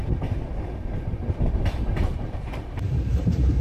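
The Padatik Express passenger train running along the line, heard from inside the coach: a steady low rumble of wheels on rails with a few faint clicks.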